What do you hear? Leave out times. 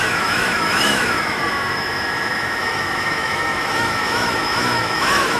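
Brushless T-Motor MN2214 motors on a DJI Phantom Vision quadcopter spinning its props at idle, a smooth steady whine.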